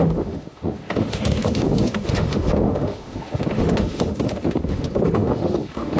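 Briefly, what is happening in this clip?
Single racing scull being rowed steadily.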